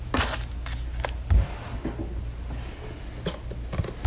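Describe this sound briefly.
Trading cards being handled on a table.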